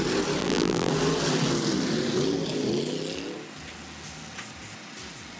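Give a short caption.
Several dirt-track race cars' engines running hard through a turn, their engine notes overlapping and rising and falling as they rev.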